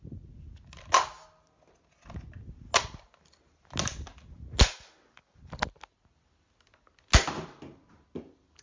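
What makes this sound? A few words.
toy blaster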